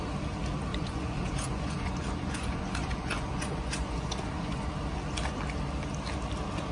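A puppy crunching and chewing a bitten-off piece of raw carrot: irregular crisp crunches over a steady low background hum.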